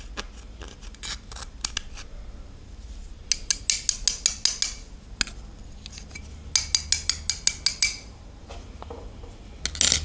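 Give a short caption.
Pressed eyeshadow being scraped and broken up with a pointed tool in a plastic palette: scratchy scraping with scattered clicks.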